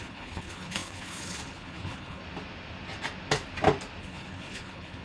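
Plastic shrink wrap and a cardboard trading-card box being torn open and handled: scattered crinkles, rustles and light clicks, the loudest pair about three and a half seconds in.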